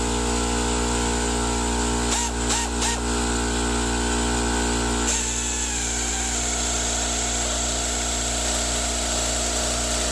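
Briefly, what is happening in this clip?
Pneumatic nibbler running steadily as it cuts through 22-gauge sheet steel: a buzzing machine chatter with a hiss of air.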